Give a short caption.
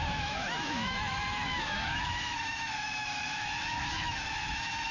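Ducted brushless motors and props of a small FPV cinewhoop drone (GeprC CineLog 35) whining in flight. Early on the throttle drops and the whine falls nearly to nothing, with a few sharp ticks.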